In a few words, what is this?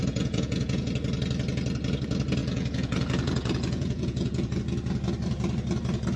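motorcycle engine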